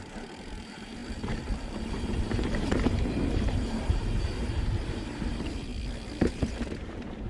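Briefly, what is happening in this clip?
Santa Cruz Blur full-suspension cross-country mountain bike rolling fast down a dirt singletrack.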